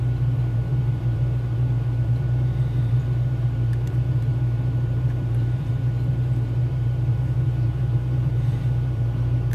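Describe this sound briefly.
Steady low hum, with a few faint ticks from a pick working the pins of a Mul-T-Lock Junior lock.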